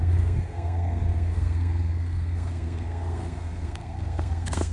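Steady low rumble, then near the end one sharp crack from a Brocock Atomic XR PCP air rifle firing, with a second crack right after it.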